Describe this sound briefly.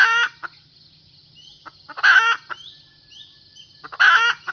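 Red junglefowl hen calling.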